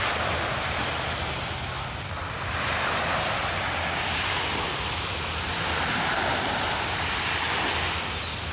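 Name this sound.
ocean waves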